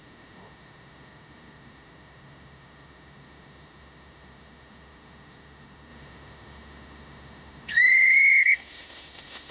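A single loud whistle blast, a signal to the bird dog, lasting nearly a second about seven and a half seconds in, sliding up briefly and then held on one note. Underneath it runs a steady high buzzing of insects.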